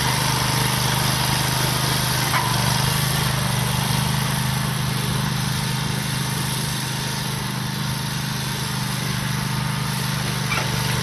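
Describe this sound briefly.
John Deere 318 garden tractor's engine running steadily under load as the tractor pushes dirt and sod with a front blade. The engine note dips a little now and then.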